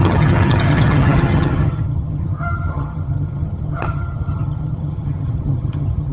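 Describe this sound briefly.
Canada geese honking.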